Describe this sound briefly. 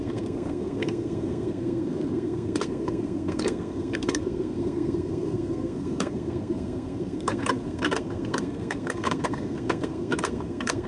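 Small sharp metallic clicks and clinks from a 10 mm ring spanner being fitted and turned on the bolts of a motorcycle's plastic air-filter box.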